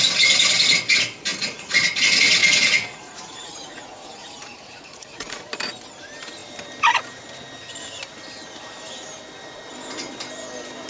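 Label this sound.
arc welder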